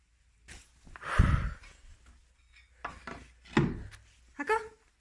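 Handling noise: rubbing and dull knocks against wooden boards, with two louder thuds about one and a half seconds in and just before four seconds, then a couple of short pitched, voice-like sounds near the end.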